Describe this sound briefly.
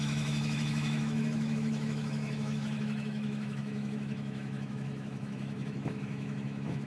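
1977 Datsun 280Z's straight-six with a straight-pipe exhaust, heard from inside the cabin while driving.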